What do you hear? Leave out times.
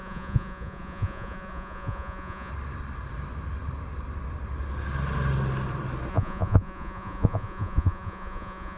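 Freight train cars rolling past a grade crossing.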